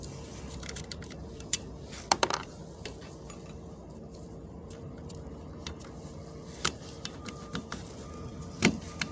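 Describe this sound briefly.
Metal clicks and clinks of a folding Torx key set against the wiper motor's mounting bolts and steel linkage, scattered irregularly, with the tool's keys jangling as they are turned. A faint steady hum sits underneath.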